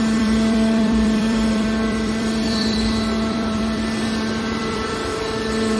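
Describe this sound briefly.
Hydraulic scrap aluminum baler's power unit running with a steady hum as its ram pushes a compressed bale of aluminum wire out of the chamber.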